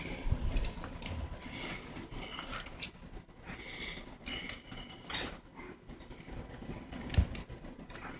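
A kitten scrabbling and pouncing on a sock in a wicker basket: irregular rustling and scratching of claws on cloth and wicker, with soft thumps, the loudest about seven seconds in.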